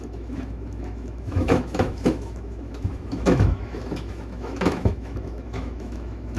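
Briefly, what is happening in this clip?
Wooden kitchen wall cabinet being wrenched loose from a paneled wall: irregular wooden knocks and creaks as the box is tilted and pulled, about ten sharp knocks in all.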